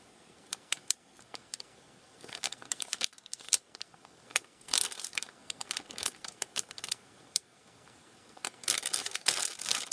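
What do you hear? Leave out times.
Clear plastic bags holding model-kit parts runners crinkling as they are handled. The crinkling comes in irregular bursts with quieter gaps between.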